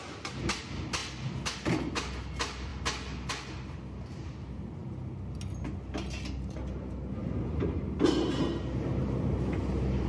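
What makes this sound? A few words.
metal clanking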